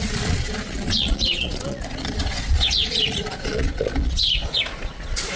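Small birds chirping: short, quick, falling chirps, often in twos or threes, every second or two, over a low rumble.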